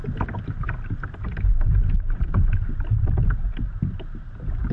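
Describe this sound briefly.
River water rushing and splashing against a kayak's bow as it runs through a shallow riffle, heard from the bow deck, with irregular slaps and splashes throughout.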